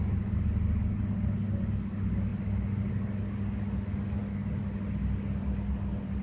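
Steady low background hum with a constant droning tone, the room's machine or electrical noise, and no other event.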